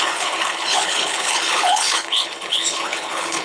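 A few faint, scattered light clinks and taps of a wire mesh strainer against an aluminium pot and a plastic colander while boiled noodles are scooped out and tipped across.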